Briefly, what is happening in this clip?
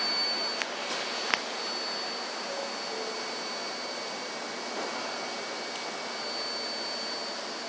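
Subway train pulling out along an elevated line, a steady high whine from its motors fading as it moves away, with a couple of sharp clicks from the track.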